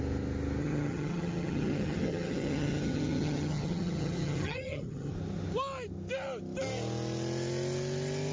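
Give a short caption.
Supercharged Hemi V8 of a 2022 Dodge Challenger SRT Hellcat heard from inside the cabin under hard acceleration, the revs climbing and dropping back at each upshift.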